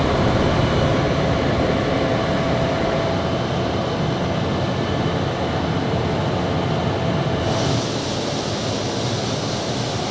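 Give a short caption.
Steady machine hum and whir of a blown-film plastic extrusion line running, with a few thin whining tones over it. The mix of the noise changes abruptly a few times.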